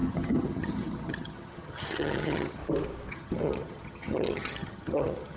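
A person drinking fizzy pineapple soda from a glass jar mug: a slurping sip about one and a half seconds in, then a run of gulps, one roughly every three-quarters of a second.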